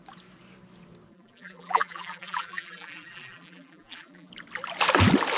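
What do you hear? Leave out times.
A large hooked fish thrashing and splashing at the surface in shallow water at the edge of the bank.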